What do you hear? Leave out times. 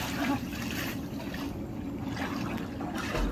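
A person jumping into a swimming pool.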